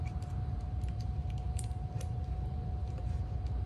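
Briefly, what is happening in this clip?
Steady low rumble with a faint steady whine, broken by scattered small clicks and scrapes of hand work as a sharp knife cuts the soft inner rubber out of a driveshaft carrier bearing support. A few sharper clicks stand out.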